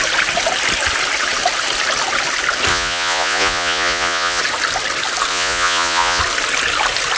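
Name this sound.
creek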